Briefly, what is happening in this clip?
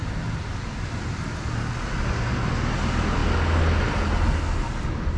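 A car passing close by on a wet street.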